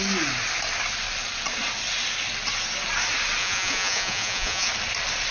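Potato and vegetable curry sizzling in hot oil in a metal kadhai while a spatula stirs it, with a few light clicks of the spatula against the pan.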